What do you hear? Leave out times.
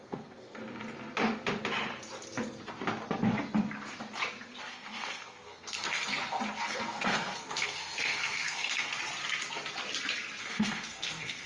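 LG Prime front-loading washing machine tumbling a load of clothes through water on its delicate cycle.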